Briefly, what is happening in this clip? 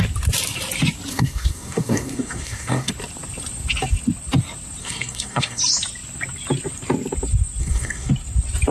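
Irregular knocks, taps and small splashes of work in a small wooden boat on the water while a baited crab line is hauled in.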